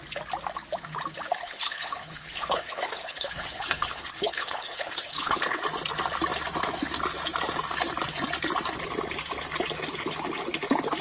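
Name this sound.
running water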